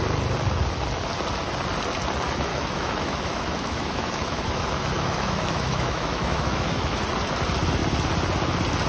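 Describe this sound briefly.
Heavy rain pouring onto a street and pavement, a steady dense hiss.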